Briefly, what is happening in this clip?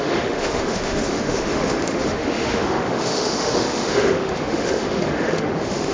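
Steady rush of a fast, shallow river riffle flowing close by.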